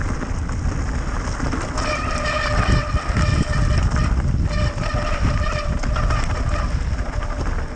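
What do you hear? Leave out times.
Mountain bike rattling over a loose gravel track at speed, under a loud rumble of wind on the microphone.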